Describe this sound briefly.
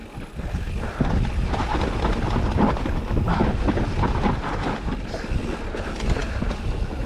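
Specialized Turbo Levo electric mountain bike running fast down a rough dirt trail: a steady rumble of tyres over the ground, full of quick knocks and rattles as the bike hits bumps.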